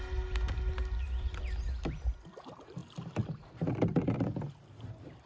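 Kayak paddle dipping and splashing in river water, with dripping and small knocks; the splashy strokes come in the second half. A low rumble fills the first two seconds and then stops.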